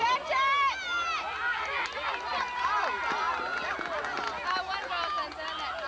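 Several high-pitched children's voices talking and calling out over one another, with no single clear speaker.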